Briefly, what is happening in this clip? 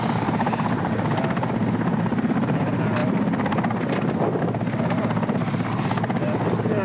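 Helicopter rotors and turbine engines running close by: a loud, steady drone with a fine, fast chop. Faint voices come through underneath.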